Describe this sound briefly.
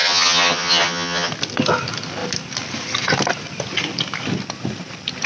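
Open fire crackling with irregular pops and snaps, a whole chicken roasting directly in the flames.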